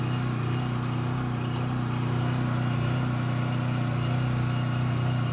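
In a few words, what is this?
generator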